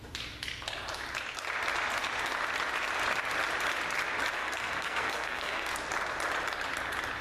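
Audience applauding: a few scattered claps at first, swelling into full, dense applause about one and a half seconds in, then thinning out near the end.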